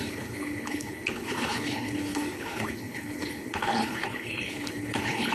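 Metal spoon stirring and scraping a cornstarch-thickened pineapple filling in a nonstick saucepan as it cooks, with scattered sharp clicks of the spoon against the pan. A faint low hum comes and goes underneath.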